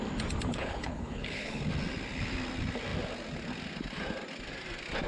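Mountain bike rolling over a dirt singletrack trail: tyre and drivetrain noise with a few sharp rattling clicks about half a second in. A rushing hiss comes in about a second in and eases off near the end.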